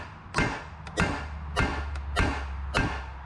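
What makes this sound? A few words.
hammer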